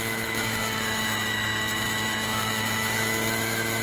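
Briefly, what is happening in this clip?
Radio-controlled model airplane's motor and propeller running steadily, heard from a camera on board the plane: a steady whine whose upper tone wavers slightly in pitch, over a constant hiss.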